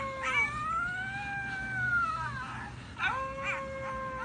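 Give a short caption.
Pug whining in a series of long cries that rise and fall in pitch.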